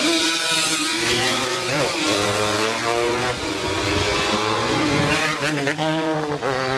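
Classic racing motorcycles passing at full throttle. The engine note climbs and drops back at each upshift, several times over.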